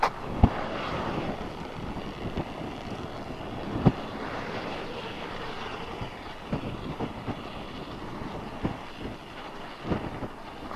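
Handheld dry-chemical fire extinguishers hissing as they are sprayed onto a burning pickup truck, over the steady noise of the fire, with scattered sharp pops from the blaze.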